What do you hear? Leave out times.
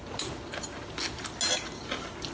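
Metal spoons and forks clinking against ceramic plates while eating: about seven separate sharp clinks.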